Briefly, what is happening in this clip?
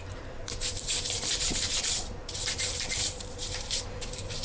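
Toothbrush scrubbing the wet plastic insert of a washing machine's detergent drawer in quick back-and-forth strokes, with a few brief pauses, over a faint steady hum.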